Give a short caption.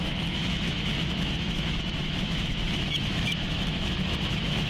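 Beechcraft King Air 350's twin Pratt & Whitney PT6A turboprops running at low power as the aircraft taxis on the runway: a loud, steady propeller drone with a high turbine whine.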